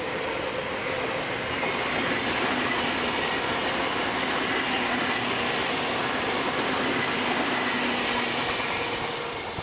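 Odakyu express trains passing on electric rail: the LSE 7000 series and the EXE 30000 series going by in opposite directions. Their wheels on the rails make a steady running noise with faint steady tones under it, which fades near the end as the EXE pulls away.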